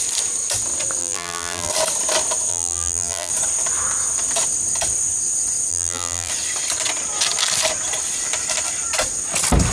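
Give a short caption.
Nylon car awning being handled over a roof rack.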